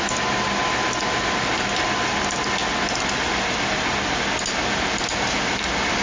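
Sparse, irregular clicks of computer keys over a near-silent room with a faint steady hum; a small cluster of clicks comes about two-thirds through and the loudest pair near the end.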